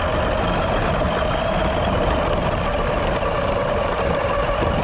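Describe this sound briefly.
Battery-electric FTX Carnage RC monster truck's motor and drivetrain whining as it drives, recorded from its roof, over the rumble of wind and the tyres on grass.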